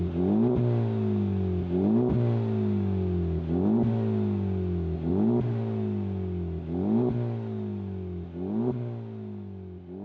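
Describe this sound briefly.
Honda Civic Type R FK2's 2.0-litre turbocharged four-cylinder through a Cobra Sport 3-inch stainless steel resonated cat-back exhaust, revved repeatedly from idle.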